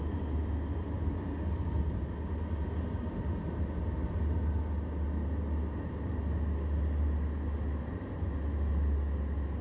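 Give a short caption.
Alstom Citadis light-rail train running at speed through a tunnel, heard from inside the car: a steady loud rumble with a strong low hum and faint whining tones above it.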